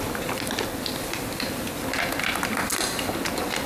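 A string of light, irregular clicks and taps, a dozen or more over a few seconds, with no steady rhythm.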